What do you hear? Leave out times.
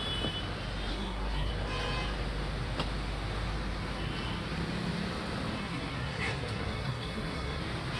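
Steady city street traffic with engines running past, and vehicle horns honking many times in short toots.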